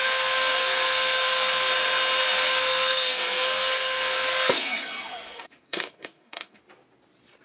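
Table saw running with its blade spinning at full speed: a steady loud whine. About five seconds in it is switched off and the blade spins down, the whine falling away over about a second. A few light, sharp knocks follow.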